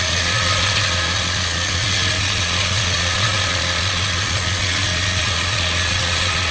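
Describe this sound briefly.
A Mitsubishi 4x4's front bumper winch and engine running steadily with a fast, even mechanical rattle while the winch cable is worked to pull the stuck vehicle.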